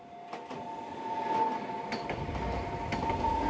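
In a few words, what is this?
train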